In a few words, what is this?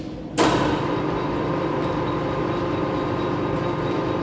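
lathe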